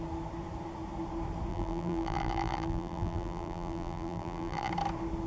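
Camera lens motor whirring in three short bursts, as the zoom or focus adjusts while following a flying bird, over a steady low hum.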